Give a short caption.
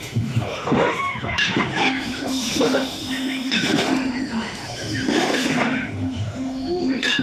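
A metal spoon repeatedly scraping and clinking against an aluminium cooking pot as food in gravy is stirred. Voices are heard in between.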